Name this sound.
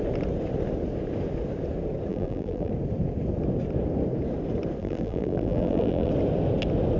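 wind noise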